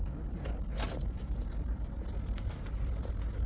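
Passenger train running, a steady low rumble heard from inside the carriage, with a faint click or rattle about half a second in.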